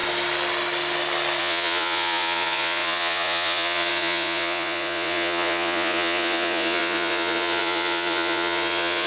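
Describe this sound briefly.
Align T-Rex 500 E electric RC helicopter.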